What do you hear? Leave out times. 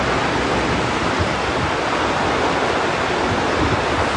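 Ocean surf washing onto a beach, a steady rush of breaking waves, with some wind buffeting the microphone.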